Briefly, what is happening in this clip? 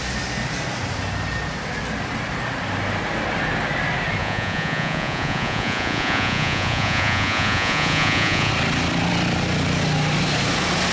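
Jet airliner noise as a Boeing 777 touches down and rolls out on the runway, with a few light clicks.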